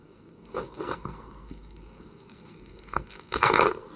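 Plastic action figure parts being handled and fitted together: faint clicks about a second in, then a short, louder crackle of clicks near the end as the detachable forearm is worked at the elbow joint.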